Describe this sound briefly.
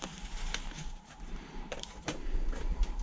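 Irregular light clicks and knocks of hard plastic seed trays and the camera being handled.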